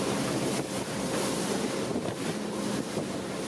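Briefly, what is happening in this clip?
Wind buffeting the microphone over the rush of spray and wake along the hull of a motorboat running at speed, with the steady drone of boat engines underneath.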